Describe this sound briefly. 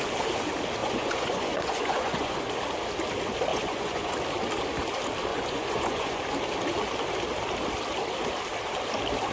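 Shallow creek running steadily over stones.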